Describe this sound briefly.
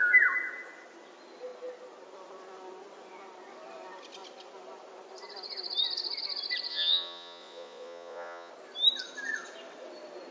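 Recorded morning birdsong: several birds giving short high chirps.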